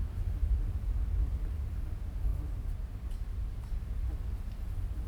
Heessener Wald, Hamm, Germany - in the forest under heat wave
Resting on a bench in the forest. The huge building site at the clinic can be heard. Above the tree tops a burning heat of some 40 degrees. Down here it’s quite pleasant. Yet yellow leaves are dropping all around as if it was autumn...